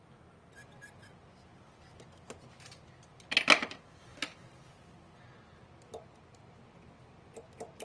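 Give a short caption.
Small metal hand tools clicking and clattering on a workbench.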